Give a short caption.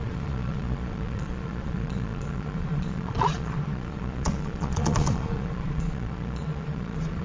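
Computer mouse and keyboard clicks: scattered single clicks and a run of fine ticks.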